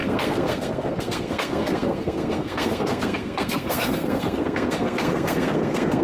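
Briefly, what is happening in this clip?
Pakistan Railways passenger train running at speed, heard from an open coach window: its wheels clack rapidly over the rail joints over a steady rumble of the running gear.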